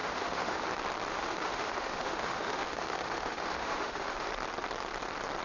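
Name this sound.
rain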